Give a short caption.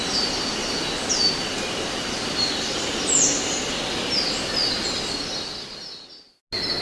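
Many small birds chirping faintly and almost without pause over a low steady hum.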